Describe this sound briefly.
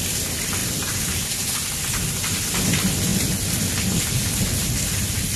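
Steady rain hissing down during a thunderstorm, with thunder rumbling underneath.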